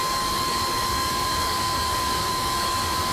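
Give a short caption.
Brushless motors and propellers of a Geprc Cinelog 35 FPV cinewhoop whining at a steady pitch in fast flight, over a steady hiss.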